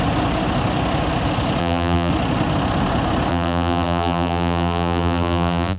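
Diesel engine of a Mercedes bus motorhome idling steadily, a dense low rumble that cuts off abruptly near the end.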